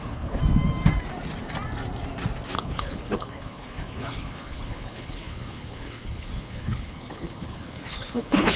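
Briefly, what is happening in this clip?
Handling noise from an action camera being moved and repositioned: rubbing, scattered clicks and knocks on its body, over a low steady rumble.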